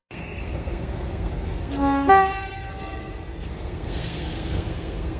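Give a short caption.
Diesel locomotive engine running with a heavy, steady low rumble.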